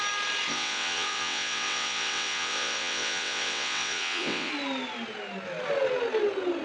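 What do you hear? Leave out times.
A few sharp knocks and clicks of a brass mortise lock being handled and fitted into the edge of a wooden door.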